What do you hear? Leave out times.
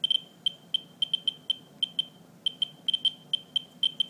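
Ludlum survey meter's audio speaker giving high-pitched clicks, one per count from a 44-9 pancake Geiger-Mueller probe.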